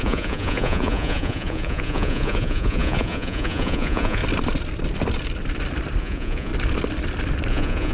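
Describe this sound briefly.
Mountain bike riding fast downhill on a dirt and rock trail: wind rushing over the microphone, with the tyres crunching over dirt and stones and irregular knocks and rattles as the bike hits bumps.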